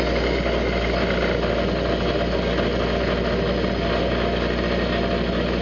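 Brobo cold saw, a metal-cutting circular saw, running steadily with a strong low motor hum while cutting a bright mild steel bar to length.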